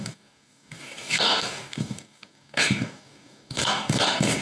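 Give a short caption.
Chef's knife dicing an onion on a wooden cutting board.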